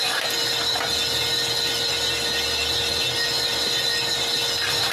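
WK-300G drum coffee roaster running steadily, its drum turning and fan drawing air with a faint steady hum. A few sharp pops stand out, about half a second in, at one second and near the end: beans cracking during first crack.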